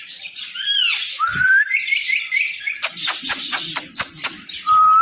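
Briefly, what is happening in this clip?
Indian ringneck parakeet calling.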